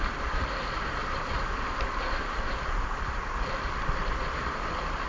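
Wind buffeting a bike-mounted camera's microphone and road noise from riding a bicycle along a busy road: a steady low rumble with hiss, as cars pass close by. A short knock at the very start.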